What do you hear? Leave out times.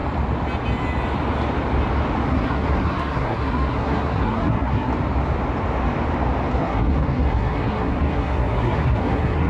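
Steady road traffic noise from a busy multi-lane street and flyover, with cars passing below.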